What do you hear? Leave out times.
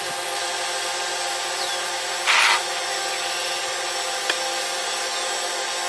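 Steady whine of DJI Phantom and DJI Spark quadcopter propellers hovering and flying, heard as many steady tones at once.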